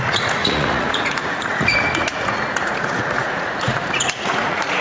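Table tennis balls clicking off rackets and table in quick, irregular hits, over the steady background noise of a busy hall with more tables in play.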